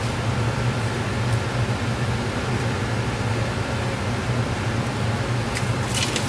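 A steady mechanical drone with a low hum underneath, starting abruptly just after the beginning and holding an even level. A few light clicks and clatters near the end.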